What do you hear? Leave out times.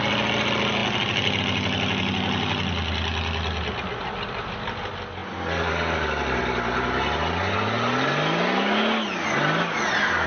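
Engine of a modified off-road 4x4 working under load as it crawls through deep mud, the revs rising and falling.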